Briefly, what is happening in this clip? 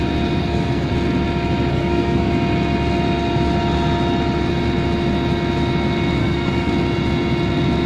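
Helicopter cabin noise in flight: the loud, steady drone of the engine and rotors, with several steady whining tones over it.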